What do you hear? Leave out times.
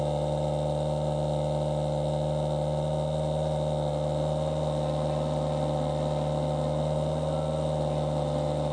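Toyota Yaris WRC rally car's 1.6-litre turbocharged four-cylinder engine idling steadily, heard at the exhaust outlet: an even note with no revving or anti-lag bangs.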